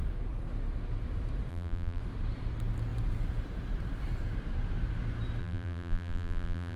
錦安公園, Lishui St., Da’an Dist., Taipei City - in the Park
in the Park, Bird calls, traffic sound, Distance came the sound of construction